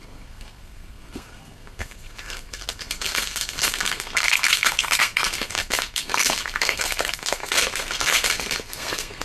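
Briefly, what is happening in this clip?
A foil Pokémon booster pack wrapper being torn open and crinkled.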